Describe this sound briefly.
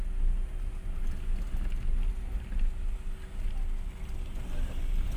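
Wind rumbling on the microphone over a motorcycle engine running steadily, heard from a moving motorcycle.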